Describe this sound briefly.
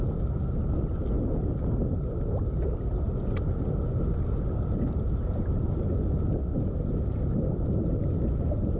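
Electric trolling motor on a bass boat running steadily: a constant hum with a thin high whine over a low rumble of water and wind.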